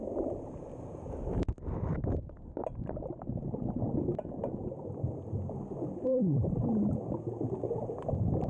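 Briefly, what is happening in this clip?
Muffled underwater bubbling and gurgling picked up by a camera in a waterproof housing, swelling and fading in irregular surges.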